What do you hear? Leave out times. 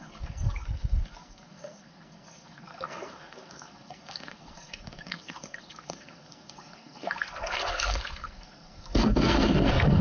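Canoe being paddled on a lake: quiet paddle dips and water trickling off the blade, with faint clicks.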